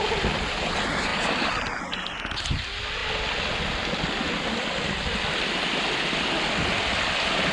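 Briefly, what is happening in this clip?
Spring water gushing from a cluster of outlet pipes and splashing steadily into a concrete basin.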